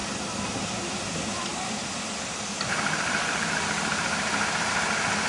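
Small narrow-gauge steam locomotive running slowly, with a steady low hum. About two and a half seconds in, a steady hiss of steam starts suddenly and gets louder.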